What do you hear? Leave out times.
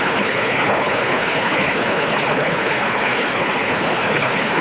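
River rapids rushing steadily over rocks, a continuous even hiss of running water.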